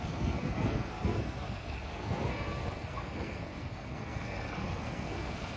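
Small waves washing onto a sandy beach, with wind rumbling on the microphone, strongest in the first second or so. Faint distant voices of people come through now and then.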